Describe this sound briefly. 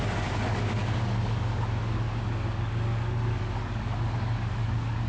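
Outdoor ambience fading in from silence.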